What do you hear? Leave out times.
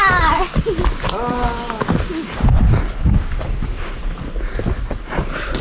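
Hikers' footsteps on a dirt and rock forest trail, a steady scatter of soft crunches and knocks.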